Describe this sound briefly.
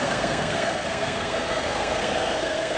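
Vacuum excavation unit's engine running steadily while it drives the hydraulic boom that swings and lowers the suction nozzle.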